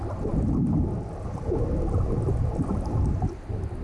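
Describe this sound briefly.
Muffled underwater sound through an action camera's waterproof housing: water churning and gurgling around the camera in a deep rumble that swells and fades constantly.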